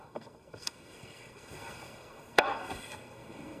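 Wood-on-wood knocks and a sliding scrape as a board and a flat MDF spacer are set on a wooden workbench and bench dogs are fitted. There are a few light knocks, a scrape in the middle, and one sharp knock a little past halfway.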